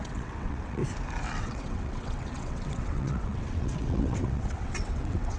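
Wind rumbling on the microphone, steady throughout, with a few faint scattered clicks over it.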